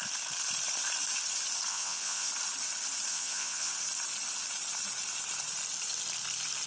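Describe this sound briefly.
Chicken pieces frying in a pot of hot oil.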